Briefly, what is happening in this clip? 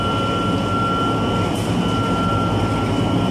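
Electric milling machine with a de-dust system running steadily while grinding powder: a dense mechanical rush with a steady high whine on top.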